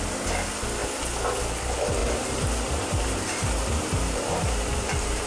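Vegetables sizzling steadily in hot oil in a frying pan as a handful of julienned carrots is tipped in with sautéed onion and green beans.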